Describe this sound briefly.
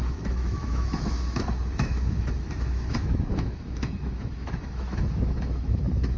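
Passenger coaches rolling past, their wheels clicking irregularly over the rail joints over a steady low rumble.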